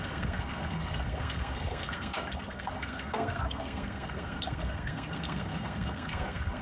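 Water running and splashing steadily into a pond. Two sharp knocks sound about two and three seconds in.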